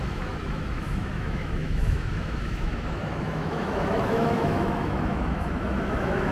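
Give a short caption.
Road traffic passing steadily, car engines and tyres on asphalt.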